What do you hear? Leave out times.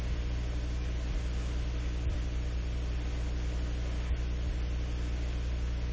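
A steady low hum with a buzzy edge over a constant hiss, unchanging throughout, with a few faint low ticks.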